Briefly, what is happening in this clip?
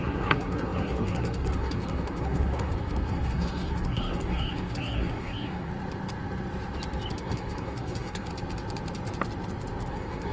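A small bird chirping in three short runs of quick, rising notes, over a steady background hiss.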